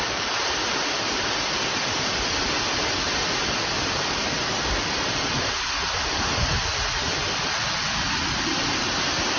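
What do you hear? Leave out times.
Steinsdalsfossen waterfall rushing steadily as its water crashes onto the rocks at its foot, with an uneven low rumble under the hiss.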